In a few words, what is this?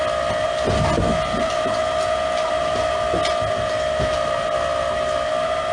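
electrical hum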